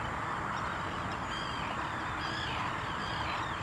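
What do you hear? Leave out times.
Many birds calling at once: a dense, continuous chatter of short, falling calls over a steady rushing background.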